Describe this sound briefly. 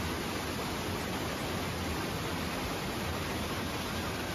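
Small creek waterfall, water cascading over rock in a steady, unchanging rush.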